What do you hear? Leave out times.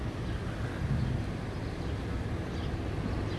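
Steady low rumble of street traffic, with a few faint, short, high peeps from a baby chick.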